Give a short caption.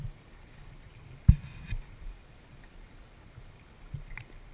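Shallow creek water running over granite slabs, heard as a steady wash.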